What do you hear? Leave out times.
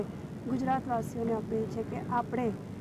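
Speech only: a woman speaking.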